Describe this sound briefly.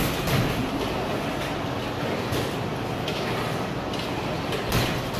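Gloved strikes landing on a heavy punching bag: a few sharp thuds spread out and irregularly spaced.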